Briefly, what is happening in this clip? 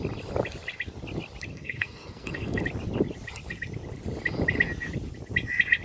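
Open-field outdoor sound: a steady low rumble of wind and movement.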